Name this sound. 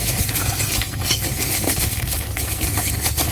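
footsteps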